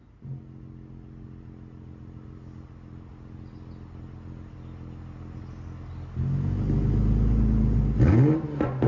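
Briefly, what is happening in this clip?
Toyota GR Supra mk5's 3.0-litre B58 turbocharged straight-six, on a stage 1 remap, idling through a Remus exhaust.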